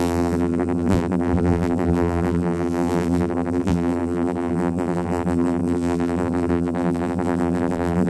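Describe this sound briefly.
Coloured pencil scratching on paper in short, intermittent strokes while colouring in, over a steady low background hum, with a few light taps.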